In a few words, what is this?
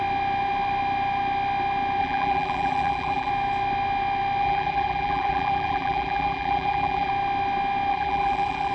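electric motor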